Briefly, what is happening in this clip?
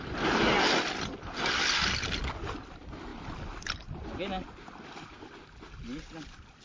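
Shallow river water sloshing and splashing as bags of bangongon snails are swished and rinsed in it, with gusts of wind buffeting the microphone.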